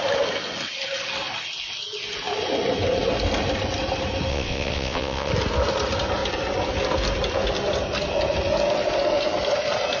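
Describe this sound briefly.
Heljan OO9 model locomotive Lyn running along the layout track: a faint steady electric motor whine with scattered light clicks of the wheels on the rails.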